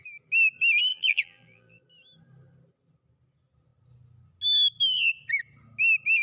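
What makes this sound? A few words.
magpie-robin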